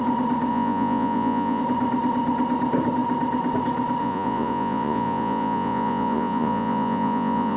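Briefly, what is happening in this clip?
Moore jig borer running, its spindle turning an offset boring head that is feeding down about three thousandths to bore an internal radius.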